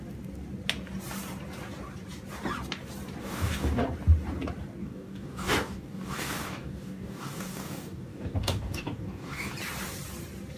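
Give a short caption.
Scattered knocks, clicks and clatters of Miele front-loading washing machines being handled by hand: laundry pushed into the drum, the door shut and the machine set up, over a faint steady hum.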